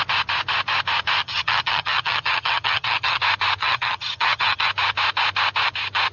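Spirit box sweeping through radio frequencies: a steady hiss of static chopped into about five short bursts a second, over a low steady hum.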